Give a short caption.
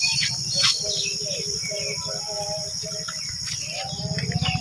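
Outdoor roadside ambience.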